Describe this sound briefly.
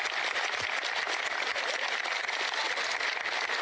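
Large crowd applauding steadily, heard on an old recording of an outdoor speech.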